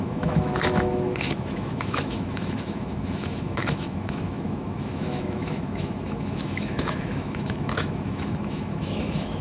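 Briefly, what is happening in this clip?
Scattered light clicks, taps and rustles of trading cards being gathered and sorted by hand, over quiet room tone.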